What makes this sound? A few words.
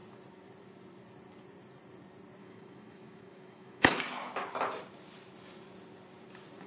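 shotgun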